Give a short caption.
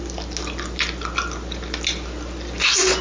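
Close-miked eating: wet chewing and scattered sticky clicks and smacks as fingers tear saucy rotisserie chicken apart and it is bitten.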